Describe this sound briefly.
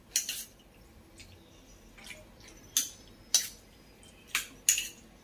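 Metal spoon clinking irregularly against a stainless steel bowl, about a dozen sharp clinks, while meat is stirred into a thick soy and plum sauce marinade.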